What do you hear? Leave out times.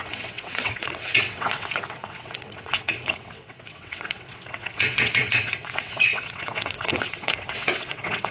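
Metal ladle scraping and knocking against a stainless steel pot while stirring fish and greens simmering in coconut milk. Scattered light clinks throughout.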